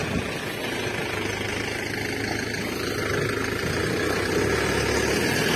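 Steady truck engine running, getting a little louder about four and a half seconds in.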